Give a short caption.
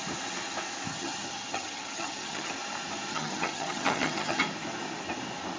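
A steam roller hissing steadily from its steam.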